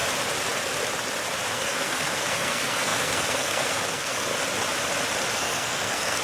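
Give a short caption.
Mountain stream running: a steady, loud rush of water spilling over rocks and down a small concrete chute.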